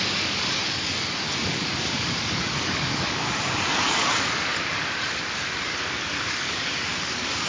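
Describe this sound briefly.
Busy city road traffic heard from a moving motorbike: a steady mix of engines, tyres and wind, swelling a few times as vehicles pass close by.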